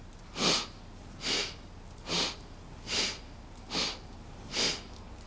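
A woman's strong, rhythmic breathing through the nose during a standing Kundalini yoga twist, one sharp breath with each swing of the torso. The breaths are evenly paced, a little more than one a second.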